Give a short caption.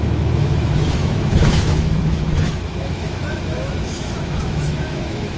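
Cabin sound of a NABI 416.15 transit bus under way: a low engine drone that swells and eases as it pulls away and slows.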